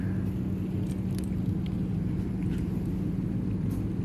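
Steady low hum of a stationary diesel passenger train idling at the platform.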